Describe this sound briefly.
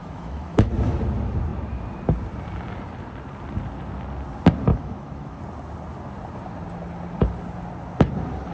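Aerial firework shells bursting one after another at irregular intervals: about a dozen sharp bangs, each trailed by a low rolling rumble.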